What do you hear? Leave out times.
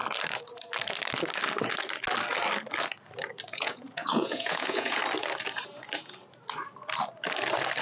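A plastic snack packet crinkling and tearing as it is opened by hand. The crinkling comes in spells with a couple of short pauses.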